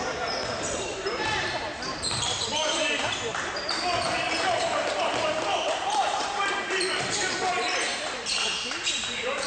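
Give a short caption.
Basketball being dribbled and bouncing on a hardwood gym floor during play, over overlapping shouts and talk from players and spectators in a large gym.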